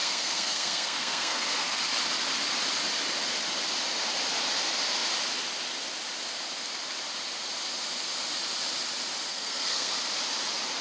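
Surf washing up on the beach, a steady hiss of breaking waves that eases a little midway and builds again toward the end.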